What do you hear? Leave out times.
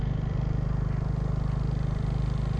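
A vehicle's engine runs steadily with road and wind noise while moving along a wet road.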